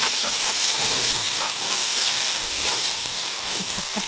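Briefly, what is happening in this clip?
Tall grass and reeds swishing as someone pushes through them on foot, brushing against the camera.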